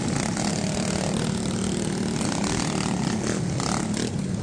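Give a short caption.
Gas mini-bike engines running steadily during a group ride, with a continuous low engine drone throughout.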